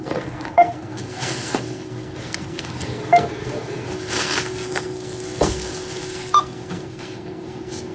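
Supermarket checkout barcode scanner beeping as groceries are scanned: three short beeps a few seconds apart, the last one higher. Plastic grocery bags rustle between the beeps over a steady hum.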